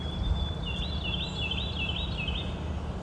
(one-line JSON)
{"title": "Mount Tabor, New Jersey - Pond Life", "date": "2020-04-08 13:36:00", "description": "Audio track from video made with iPhone 11 Pro with Zoom iQ7 mic, at a little pond in Mount Tabor, NJ. The video documents activity at the pond, including two duck decoys, a turtle, a robin, a willow tree, accompanied by vociferous white-throated sparrows and robins. There is also the sound of a ubiquitous New Jersey Transit train passing the Mount Tabor stop.", "latitude": "40.87", "longitude": "-74.47", "altitude": "274", "timezone": "America/New_York"}